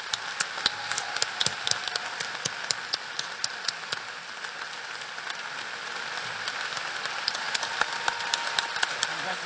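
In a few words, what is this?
applause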